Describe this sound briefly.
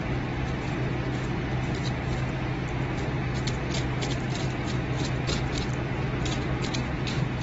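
Hand carving tool paring a wooden walking stick.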